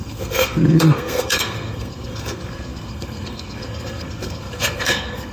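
A few short clicks and rattles of hands handling plastic wire nuts, thin electrical wires and a metal nut driver, the loudest about a second in and another near five seconds in.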